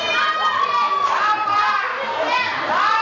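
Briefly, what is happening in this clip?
Ringside crowd shouting: several voices yelling loudly over one another, with no pause.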